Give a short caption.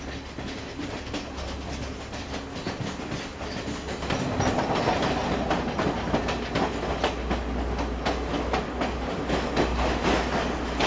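Passenger train running along the track, heard from an open carriage doorway: wheels clattering over the rails over a steady low rumble.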